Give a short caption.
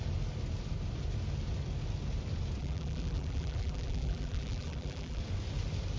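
Rainstorm: a steady wash of heavy rain noise over a continuous deep rumble.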